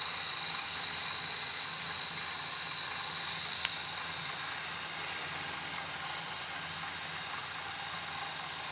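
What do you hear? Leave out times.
Wood lathe motor running steadily, a low hum with a constant high whine, while a hand-held turning tool cuts the spinning wooden goblet. The cutting comes and goes as a hissing scrape.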